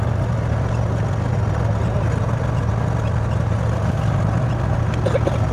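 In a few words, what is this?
engine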